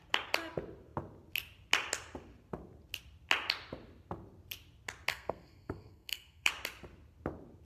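Body percussion: finger snaps, hand claps and foot stomps repeated in the pattern snap, clap, clap, stomp, stomp at a steady quick pace, about two to three strikes a second.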